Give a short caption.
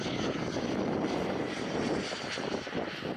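Model jet's Merlin 140 turbine flying overhead.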